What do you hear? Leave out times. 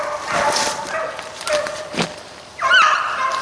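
A pack of deer hounds baying on a running deer: short, rapid yelps in overlapping clusters that come and go.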